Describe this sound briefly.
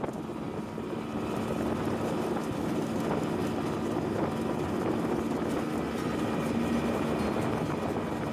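Small motorboat's engine running steadily under way, with wind buffeting the microphone.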